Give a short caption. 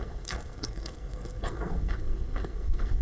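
Close-miked eating: crisp bites and crunches with steady chewing and wet mouth sounds, from crisp fried food and noodles.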